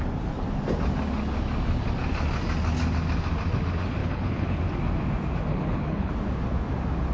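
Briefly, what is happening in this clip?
City road traffic: a steady low rumble of passing cars, buses and trucks.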